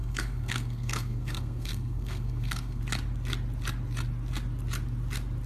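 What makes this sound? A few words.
fox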